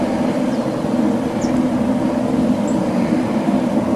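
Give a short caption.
Steady industrial drone from a potato-chip factory's rooftop exhaust stacks: a constant mechanical hum made of several steady tones, the nuisance noise the factory puts out over the neighbourhood.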